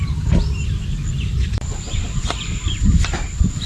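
A sharp knock about half a second in, then a kitchen knife cutting a carrot on a wooden board in a few short chops, with birds chirping and a steady high whine behind.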